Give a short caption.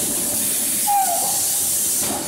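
Circle grinding machine running on metal discs: a loud, steady hiss over a faint steady whine.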